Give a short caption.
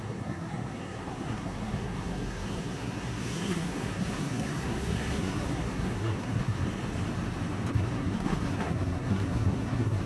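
Vehicle engine and tyre noise heard from inside the cab while driving slowly through town streets.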